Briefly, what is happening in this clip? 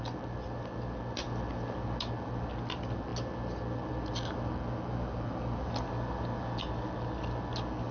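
Cooked king crab shell being picked apart by hand: scattered sharp clicks and cracks of shell with some squishing of the meat, over a steady low hum.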